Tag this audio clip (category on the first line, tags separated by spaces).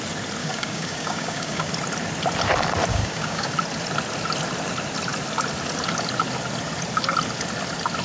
Soundscapes > Nature
sound wetland ambient ambiance chile